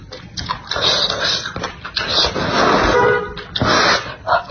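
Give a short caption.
A person slurping up thick noodles in sauce and chewing wetly, in irregular bursts of sucking and smacking.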